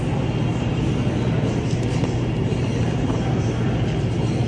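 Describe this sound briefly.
Steady low hum and rumble of supermarket background noise, with a few faint clicks.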